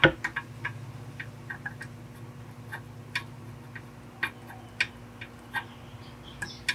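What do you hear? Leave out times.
Scattered sharp clicks and small taps from soldering work on a circuit board, with the soldering iron and tools touching the board and pads.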